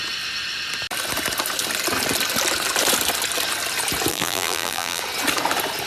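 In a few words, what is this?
stream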